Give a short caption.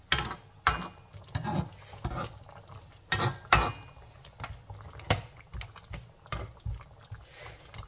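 Perforated metal spatula stirring a saucy lamb stew in a wok.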